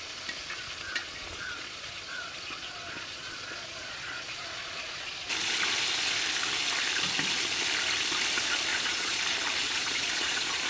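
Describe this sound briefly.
Batter-coated chicken drumsticks deep-frying in hot oil in an iron wok.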